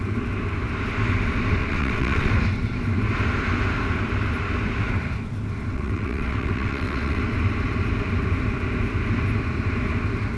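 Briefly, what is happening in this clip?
Steady wind rushing over the camera microphone in paraglider flight.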